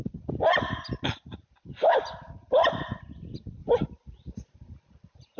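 A dog barking, about five short barks a second or so apart: upset about something.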